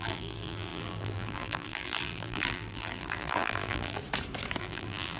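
Cardboard box and folded paper user manual being handled: scattered rustles, crinkles and light clicks as the manual is taken out of the box, with one sharper crackle about two-thirds of the way through.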